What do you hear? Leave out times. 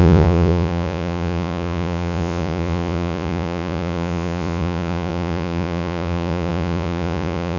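Detroit People Mover car, an automated train driven by linear induction motors, standing at a station with a steady electrical hum.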